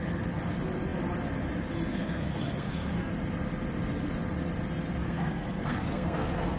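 LG MH3948W microwave oven running a test heat with a new magnetron fitted: a steady electrical and mechanical hum.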